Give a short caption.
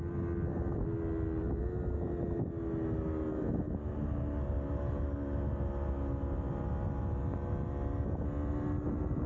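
Kawasaki Ninja 250R's parallel-twin engine running under way, its pitch rising and falling as the throttle opens and closes through the bends. Wind rumbles on the microphone.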